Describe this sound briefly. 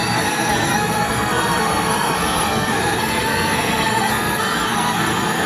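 Heat gun running steadily, its fan giving a continuous airy hiss as it blows hot air over wet epoxy to push the paint and glitter around.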